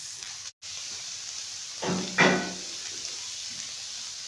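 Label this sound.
frying chicken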